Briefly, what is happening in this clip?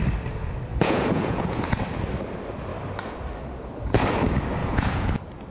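Aerial firework shells bursting overhead.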